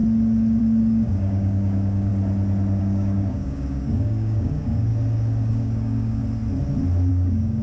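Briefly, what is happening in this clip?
Laser cutter's gantry stepper motors whining as the head traces a dry run with the laser off.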